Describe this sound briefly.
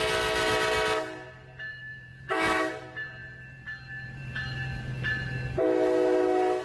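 Coaster commuter train's horn sounding a series of long and short blasts as it approaches a grade crossing, over the crossing's steady warning bell.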